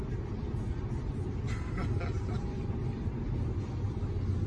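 Steady low rumble of road and wind noise from a car moving at highway speed, heard from inside the car.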